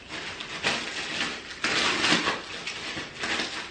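Clear plastic packaging bag crinkling and rustling in uneven surges as stroller wheels are pulled out of it, loudest about one and a half seconds in.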